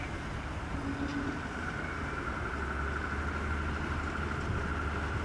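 Cessna 172's piston engine and propeller running steadily on the runway during a touch-and-go, a constant hum with a high steady whine, slowly growing louder.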